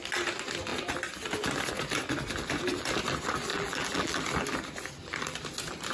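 Frosting-filled plastic piping bag crinkling and crackling as it is squeezed and twisted in the hands, a dense irregular run of small crackles.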